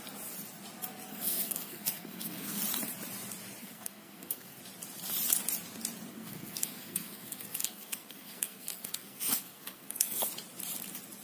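Plastic basket-making wire strands rubbing and scraping against each other as they are pulled through the woven mesh and drawn tight into a knot, in short irregular scratchy rasps, loudest about five and nine seconds in.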